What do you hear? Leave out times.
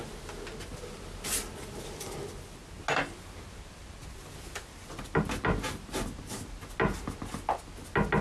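A paintbrush dabbing and scrubbing paint onto a canvas on an easel: faint, irregular taps and knocks with quiet stretches between them.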